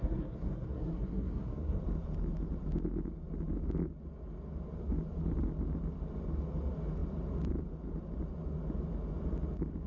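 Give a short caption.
Wind buffeting the GoPro's microphone on a road bike riding at about 30 km/h, a loud, uneven low rumble with no letup.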